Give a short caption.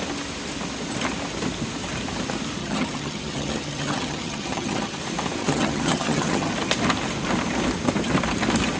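TGA Breeze S4 GT mobility scooter driving over a rough dirt woodland track: a steady low rolling noise from its tyres and drive, broken by many small knocks and rattles as it jolts over ruts and roots.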